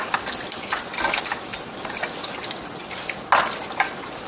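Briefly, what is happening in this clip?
Hands mixing seasoning into raw pork chops in a glass baking dish: wet squishing and slapping of the meat, with a few sharp knocks.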